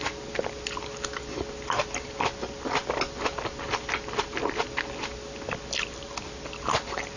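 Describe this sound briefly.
Large green grapes being bitten and chewed close to a clip-on microphone: crisp skins popping and juicy crunching in quick, irregular clicks, with a few louder bites scattered through.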